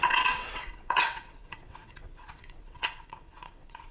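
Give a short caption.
Small screws, bolts and knobs clicking and clinking as they are taken out of a black plastic downrigger mount plate and handled, with the plastic rattling between the clicks.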